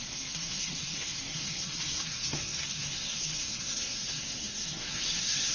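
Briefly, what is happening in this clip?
Bone-in Angus beef steak sizzling in oil and fat in a cast-iron skillet.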